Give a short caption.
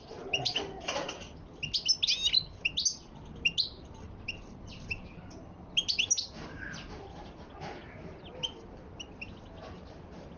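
European goldfinches chirping and twittering in short, high notes that come in scattered bursts, some in quick runs.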